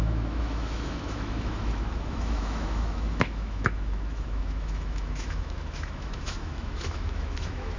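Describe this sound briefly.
City street traffic: cars passing in a steady stream.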